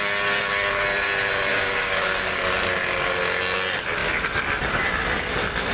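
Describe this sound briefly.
Small 63cc gas scooter engine running at a steady pitch while riding, over a hiss of wind and wet-road noise.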